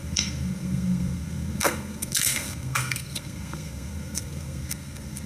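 A small plastic novelty container being opened and clear slime pulled out of it: a handful of sharp plastic clicks and crackles, the loudest about two and a half seconds in, then only faint ticks.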